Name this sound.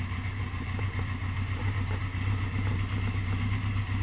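motorcycle engine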